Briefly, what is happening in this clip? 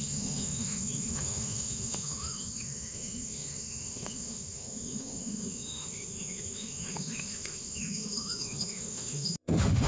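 Steady high-pitched drone of insects with scattered short bird chirps over a low rumble.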